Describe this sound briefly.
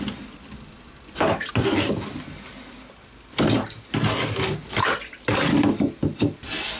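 Rusty metal files handled and knocked in water in a plastic tub.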